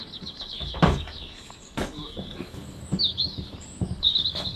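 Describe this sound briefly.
Small birds chirping and trilling over and over.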